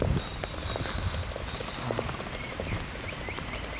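Footsteps of a person walking along a paved park path, a scatter of irregular knocks, with a few short high bird chirps near the end.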